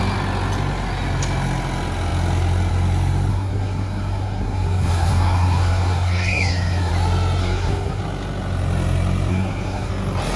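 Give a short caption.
Mahindra 415 DI tractor's diesel engine running steadily under load as the tractor drives through loose soil.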